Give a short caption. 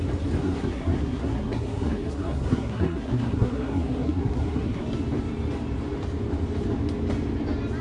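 KRL Commuterline electric commuter train running, heard from inside the car: a continuous low rumble of wheels on rails with a steady hum.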